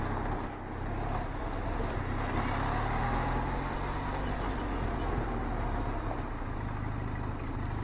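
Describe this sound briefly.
Benelli TRK 502's parallel-twin engine running steadily while the motorcycle is ridden.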